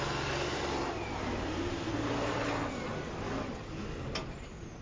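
Kirovets K-700-series tractor's diesel engine running hard under load, pulling a weight-transfer sled. From about a second in, a high whistle slowly falls in pitch. A sharp click comes near the end, and the engine eases off a little toward the end.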